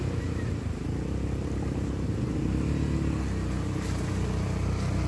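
ATV engine running as the quad bike drives through a shallow rocky stream, its wheels splashing through the water.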